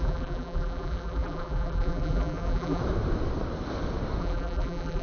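Steady low rumble of wind buffeting the microphone, with sea surf washing below it.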